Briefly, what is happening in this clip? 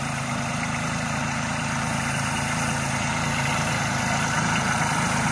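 Engine of a self-propelled crop sprayer running steadily while it sprays, growing slowly louder as the machine comes closer.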